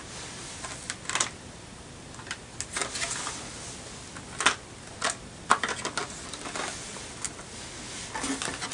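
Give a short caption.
Items being handled and taken out of a cardboard box: scattered light clicks and knocks, with short rustles of plastic packaging.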